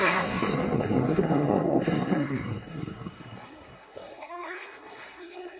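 Single-seater car-cross buggy's high-revving engine, loud as it passes close and then fading as it accelerates away up the hill. After about three and a half seconds only a faint, distant engine note remains.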